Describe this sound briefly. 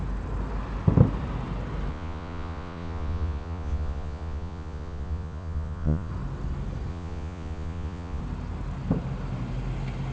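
Fireworks display.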